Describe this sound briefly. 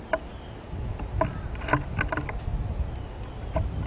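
Painted buntings pecking at seed and hopping on a wooden feeder board.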